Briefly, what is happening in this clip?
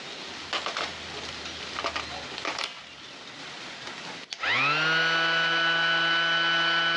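A few handling clicks.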